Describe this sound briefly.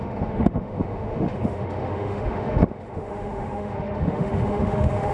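Passenger train running at speed, heard from on board.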